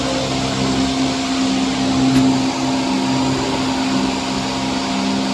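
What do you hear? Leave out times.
Cooling fans of a desktop jewelry laser welding machine running with a steady hum, with a few faint sharp ticks scattered through.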